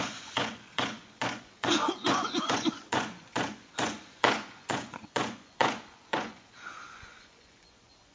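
A steady beat of sharp knocks, about two a second, which stops about six and a half seconds in. Faint voices come in briefly partway through.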